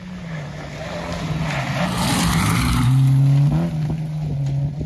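Rally car speeding past on a gravel road: its engine note grows louder as it approaches, is loudest about two to three and a half seconds in with a rush of tyre and gravel noise, then drops in pitch as the car passes and pulls away.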